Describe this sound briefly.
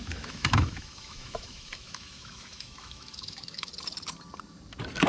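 Water splashing and several sharp knocks and thumps on the deck of a bass boat while a hooked bass is brought in at the boat's side.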